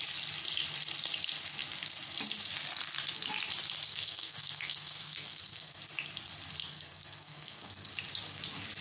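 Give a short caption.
Raw banana kofta balls deep-frying in hot oil in a kadhai.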